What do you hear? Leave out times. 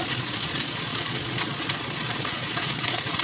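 Squid and vegetables stir-frying in a nonstick wok: a steady sizzle with the scrape and occasional tap of a silicone spatula tossing the food.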